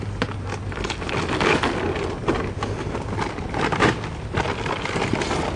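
Woven plastic feed sack and the plastic wrapped around its mouth crinkling and rustling as hands work at the tie, with scattered sharp crackles, the loudest about one and a half seconds in and again about three and a half seconds in.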